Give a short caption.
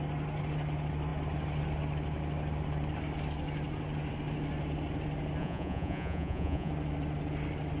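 Steady low engine hum of a river passenger launch under way, an even drone with a constant pitch.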